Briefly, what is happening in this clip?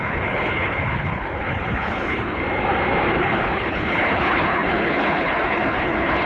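Jet airliner climbing past overhead.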